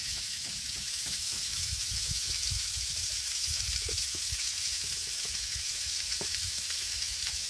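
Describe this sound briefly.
Chopped onion and spices sizzling steadily in hot oil in a pan while being stirred, as the curry base is cooked down.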